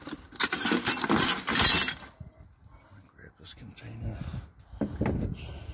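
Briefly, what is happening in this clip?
Broken ceramic and glass shards clinking and clattering as they are handled and shifted.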